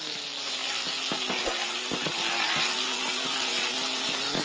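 Small high-speed DC motor buzzing steadily as it spins the propeller of a styrofoam model boat running across the water, over a steady hiss of spray, with a few faint knocks.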